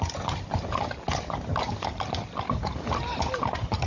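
Hooves of several horses clip-clopping at a walk on a wet tarmac road, the steps overlapping in an uneven run of sharp knocks, several a second.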